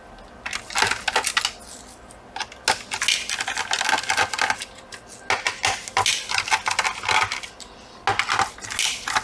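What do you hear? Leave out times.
A screwdriver and small screws clicking and clattering against a laptop's plastic bottom case as the back screws are undone and lifted out, with screws dropped into a plastic parts box.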